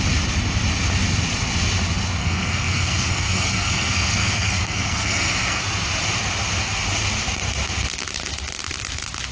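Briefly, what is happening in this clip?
Ground fountain firework spraying sparks with a steady hiss.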